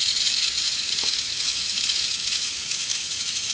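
Small DC motor and plastic gears of a toy saltwater fuel-cell car kit running off a small solar panel in sunlight, giving a steady high-pitched whir.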